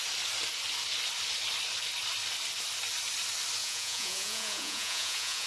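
Marinated pork steaks sizzling steadily in hot oil in a pan during their second frying, turned over with metal tongs.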